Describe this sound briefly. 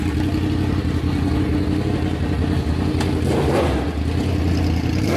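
Sport motorcycle engine idling steadily.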